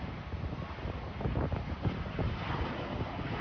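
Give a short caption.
Jet airliner engines running loud.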